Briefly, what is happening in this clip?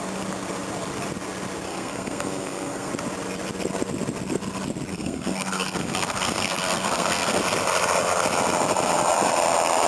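Bell 206 JetRanger single-turbine helicopter flying spray passes.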